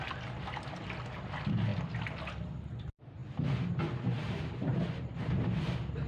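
Hands mixing and kneading wet bread dough of flour and water in a stainless steel trough, with continuous watery squishing and sloshing. The sound drops out for an instant a little past the middle.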